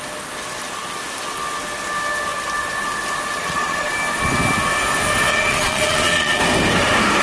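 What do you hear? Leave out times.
Electric multiple-unit trains running through a station in rain.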